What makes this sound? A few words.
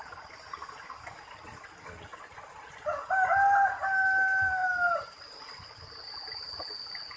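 rooster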